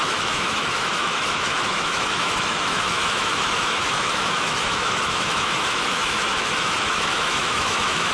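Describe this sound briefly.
TMS-65 decontamination vehicle's turbojet engine running at full blast, its exhaust jet spraying out an aerosol cloud, heard as a steady, loud rushing hiss.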